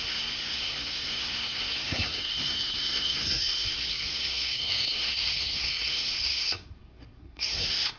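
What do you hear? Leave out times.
Cordless drill boring holes with a drill bit.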